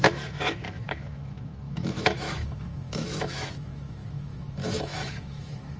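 Kitchen knife slicing cucumber on a plastic cutting board: a series of short crisp cuts and rasping strokes at irregular intervals, over a steady low hum.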